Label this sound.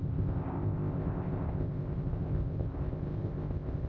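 rumble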